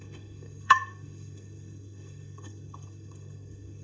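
Hard plastic acrylic dessert cups being handled and set down on a counter: one sharp clack about a second in, a few light clicks, and another clack near the end, over a steady low background hum.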